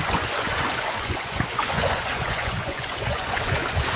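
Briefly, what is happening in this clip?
Small waves lapping along a lakeshore: a steady, gently surging wash of water, with wind in the background.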